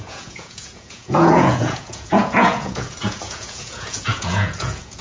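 Welsh Corgis barking and whining excitedly in a few separate outbursts, the longest and loudest about one and a half seconds in, with shorter calls around two and a half and four and a half seconds in.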